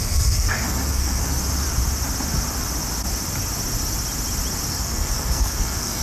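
Steady, high-pitched chorus of insects singing outdoors in summer, with a faint low rumble beneath it.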